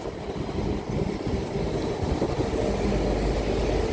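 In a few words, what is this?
train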